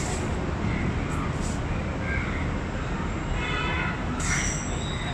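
Steady background rumble, with a brief pitched animal call about three and a half seconds in.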